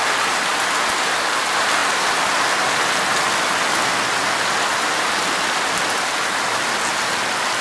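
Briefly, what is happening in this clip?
Heavy tropical rain falling steadily and loudly.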